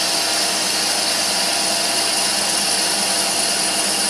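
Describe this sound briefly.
Emco PC50 CNC lathe running under program, its spindle turning a brass rod while a ground insert takes a light turning cut along it: a steady, even machine sound with a faint high whine.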